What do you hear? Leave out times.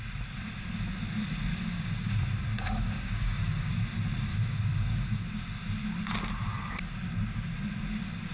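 Wind rushing over the camera microphone in a tandem paraglider's flight.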